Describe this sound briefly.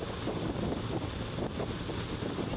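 Wind buffeting the microphone over the steady low hum of a motorboat's engine running at speed.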